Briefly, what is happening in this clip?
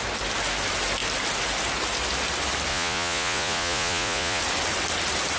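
Steady, even hiss with faint scattered ticks, unchanging throughout.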